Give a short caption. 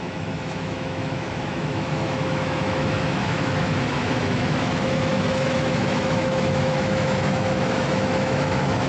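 A Newag E6ACTab electric locomotive standing with its cooling fans and auxiliary equipment running.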